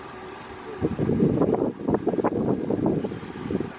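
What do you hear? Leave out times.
Muffled, indistinct talking in choppy bursts for most of the time, ending in a laugh.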